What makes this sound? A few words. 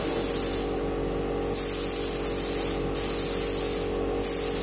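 spray gun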